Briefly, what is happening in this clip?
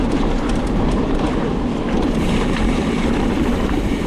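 Mountain bike rolling along with steady tyre noise and the rattle of the bike over rough ground.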